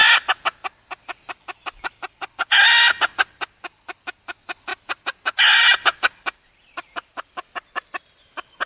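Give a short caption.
Female red junglefowl (jungle hen) calling.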